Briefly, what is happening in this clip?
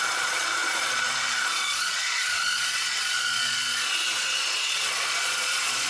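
Cordless reciprocating saw cutting through the Mustang's steel exhaust pipe to remove the resonator, running steadily with a high-pitched rasping whine.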